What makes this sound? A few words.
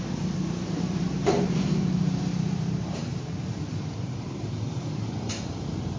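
metal parts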